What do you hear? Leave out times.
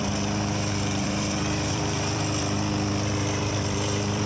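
Walk-behind gas push mower's small engine running steadily while it cuts grass.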